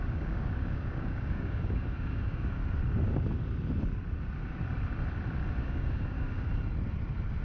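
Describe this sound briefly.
A moving vehicle's engine running under heavy wind rush on the microphone.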